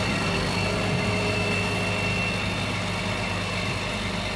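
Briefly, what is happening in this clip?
Mack 12.0-litre six-cylinder diesel engine of a heavy truck idling steadily.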